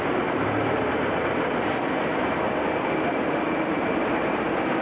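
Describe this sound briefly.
LVL production line machinery running: a steady, even mechanical noise with a faint high whine.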